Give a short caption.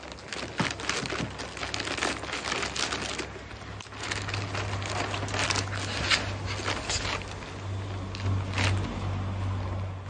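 Plastic packaging of a whole raw chicken crinkling and rustling in irregular bursts as it is handled and opened.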